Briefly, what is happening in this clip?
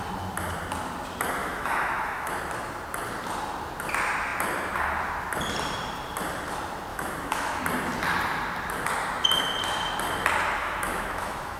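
Table tennis ball in play: quick, irregular sharp clicks of the ball striking bats and table in rallies, some with a brief ringing ping.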